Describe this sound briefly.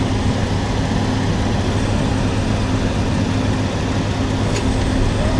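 A steady low mechanical hum, like a motor running at idle, holding level without change.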